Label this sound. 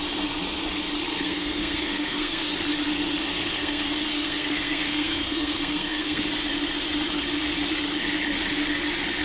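water tap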